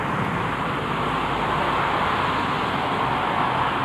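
Road traffic: a steady rush of passing cars that swells a little in the middle.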